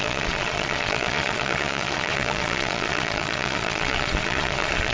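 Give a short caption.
Small boat's outboard motor idling steadily.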